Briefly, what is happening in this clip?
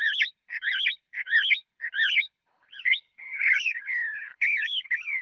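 Small green parakeet calling.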